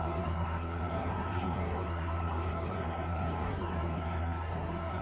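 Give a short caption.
A 15 kg stainless-steel front-load washing machine running steadily through its cycle: an even low motor hum with a faint constant whine over it.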